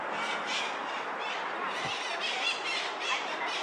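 Busy street crowd hubbub with short, shrill high-pitched calls over it, thicker in the second half.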